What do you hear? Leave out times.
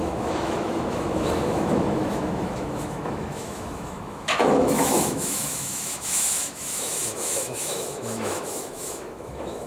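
Rubbing strokes by hand across the bare steel of a welded-in wheel-arch repair panel.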